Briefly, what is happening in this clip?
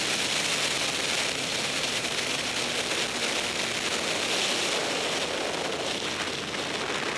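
Honda CBR954RR's inline-four engine at speed on track, heard through heavy wind rush on the microphone.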